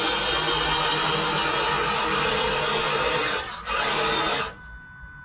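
RC crawler's electric motor and gearbox whining under drive, mixed with a noisy grinding. It dips briefly just before four seconds in, cuts out about a second later, and starts again faintly near the end.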